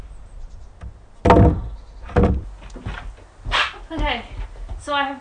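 Scrap wooden boards set down on a wooden plank table: two loud hollow thunks about a second apart, then a few lighter knocks, after faint footsteps.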